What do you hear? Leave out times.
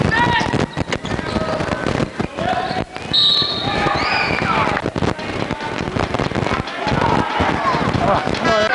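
Indoor basketball game: a basketball bouncing on the hardwood court, with scattered knocks and voices of players and spectators calling out in the gym.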